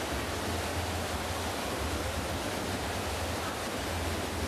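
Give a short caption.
Rushing water, a steady loud hiss with an unsteady low rumble beneath it.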